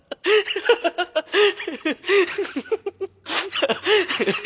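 A man laughing hard, in rapid ha-ha pulses of about four or five a second. The laughter comes in two long runs with a short lull between them, about two seconds in.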